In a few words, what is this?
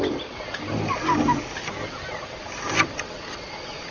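animal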